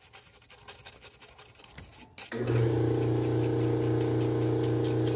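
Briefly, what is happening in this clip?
Light handling and rubbing noises.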